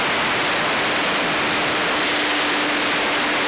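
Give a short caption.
Onboard sound of an E-flite Wildcat RC warbird in flight: loud wind rush over the camera.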